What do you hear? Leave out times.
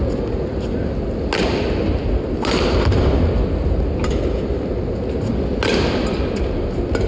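Badminton rally.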